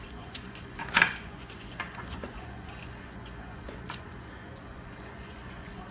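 Raw turkey wing being worked by hand to free the bone: faint wet squishing with a few small ticks, and one sharper knock about half a second in.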